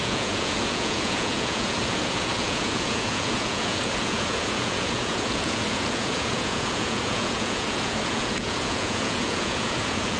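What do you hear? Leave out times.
Mountain headwater stream pouring over a small rocky cascade: steady rushing of white water.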